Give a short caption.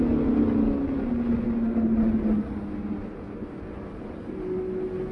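Vehicle engine under way.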